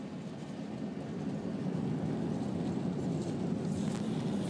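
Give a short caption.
Airbus A380-800 airliner rolling out on the runway after touchdown, heard inside the cabin as a deep, steady rumble.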